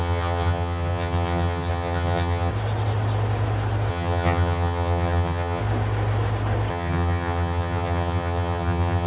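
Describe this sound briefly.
A colored pencil rubbing on coloring-book paper over a steady low hum.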